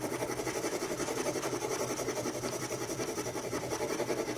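Graphite pencil shading on Bristol paper in quick back-and-forth strokes, a faint steady scratching with an even rhythm. The pencil is pressed hard to make the graphite glare.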